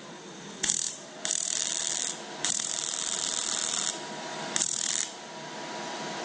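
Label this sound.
TIG welding arc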